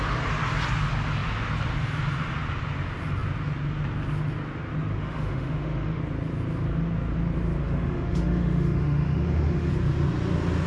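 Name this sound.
car traffic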